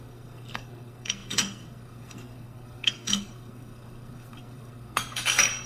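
Steel T-handle chuck key clinking against a lathe chuck as it is fitted into the sockets and turned to tighten the jaws on a steel rod. Short sharp metallic clicks come in small groups, with the loudest cluster near the end, over a steady low hum.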